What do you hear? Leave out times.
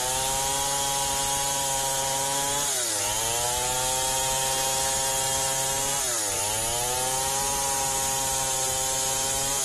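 Long-bar two-stroke chainsaw running at high revs while ripping lengthwise along a log.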